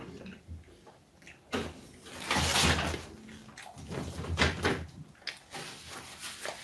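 Paper napkins rustling and crinkling as they are handled, loudest about two and a half seconds in and again about four and a half seconds in, with small clicks between.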